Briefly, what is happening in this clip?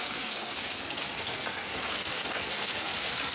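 Hail pelting down hard: a dense, steady patter of hailstones striking the deck and patio furniture.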